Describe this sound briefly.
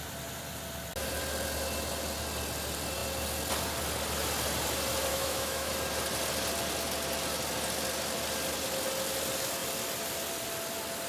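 ISEKI HJ6135 six-row rice combine harvester running steadily while it cuts and threshes standing rice: a continuous engine and machinery drone.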